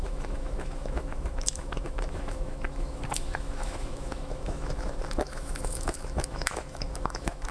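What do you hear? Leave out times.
Close-miked eating sounds: chewing and biting with many irregular mouth clicks, as a cream sponge cake is spooned from a plastic cup and eaten. A steady low hum runs underneath.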